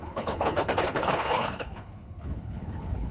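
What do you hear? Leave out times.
Steel roller coaster train running along its track: a steady low rumble.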